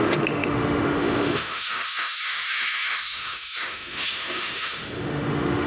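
Workshop background hum with a few light clicks, then a loud, steady hiss starting about a second in and cutting off about five seconds in.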